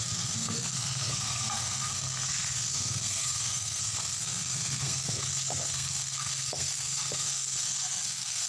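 Shrimps sizzling in a pan with browned garlic and onions, stirred with a wooden spatula that gives a few light taps and scrapes against the pan. A steady low hum runs underneath.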